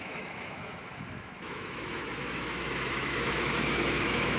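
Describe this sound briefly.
Motor vehicles running, among them a heavy tipper truck's engine.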